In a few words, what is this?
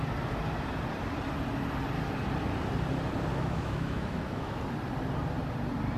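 vehicle engine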